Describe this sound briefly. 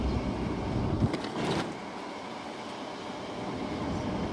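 Car driving slowly, its engine and road noise heard from inside the cabin.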